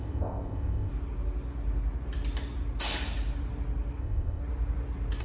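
Mechanical clicks during an RCD auto test by a Fluke 1664FC multifunction tester: a sharp click and then a louder snap with a short hiss, about every three seconds, over a low steady hum.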